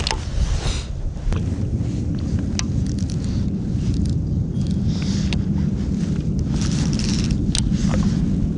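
Steady low rumble with a few sharp clicks as a baitcasting reel is handled, the loudest click near the end.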